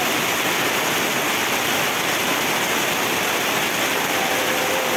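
Heavy rain and strong wind making a steady, even rush with no breaks.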